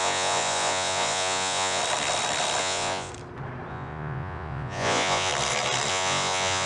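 Cordless power tool with a socket backing out the Torx screws from a convertible top's frame rail, running with a steady whine. It runs for about three and a half seconds, stops briefly, then starts again about four and a half seconds in.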